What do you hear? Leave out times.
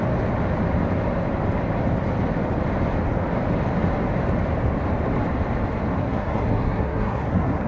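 Car driving at highway speed: steady road and tyre noise with engine drone.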